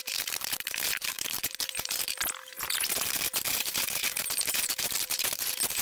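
Rapid, continuous clattering and clicking of toys being gathered and a broom sweeping the floor, with a short break a little over two seconds in.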